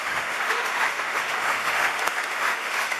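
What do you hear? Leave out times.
Large audience applauding steadily, a dense, even clapping that does not let up.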